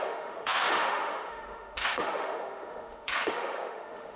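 Five loud gunshots, about one every second and a quarter, each trailing off in a long echo.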